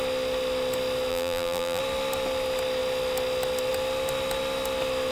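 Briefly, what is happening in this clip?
Steady electrical hum, a single mid-pitched tone with a slight waver, with a few faint ticks scattered through it.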